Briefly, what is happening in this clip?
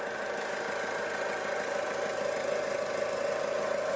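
Toyota 5L four-cylinder diesel engine running warm at idle.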